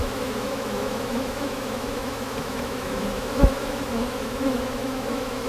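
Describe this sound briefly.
A swarm of honey bees buzzing close up as a steady hum.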